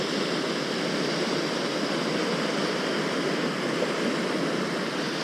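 Small waves breaking and washing up a sandy beach: a steady, even hiss of surf.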